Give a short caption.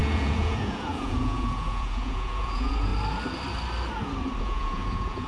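Caterpillar 950H wheel loader's diesel engine running and revving while it works its bucket hydraulics, with a whine that drops and rises in pitch several times.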